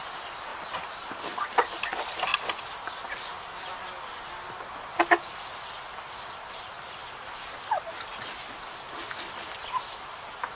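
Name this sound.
chicken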